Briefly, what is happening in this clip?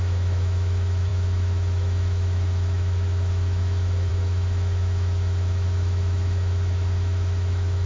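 Steady low electrical hum from a poor-quality microphone, with fainter steady tones above it.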